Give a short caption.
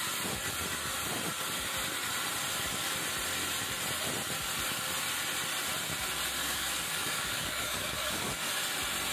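Homemade table saw, a salvaged jet-pump electric motor belt-driving a 7-inch circular blade, ripping lengthwise through a board over 4 cm thick with a steady, unbroken cutting noise. The blade is dull, so the cut goes slowly.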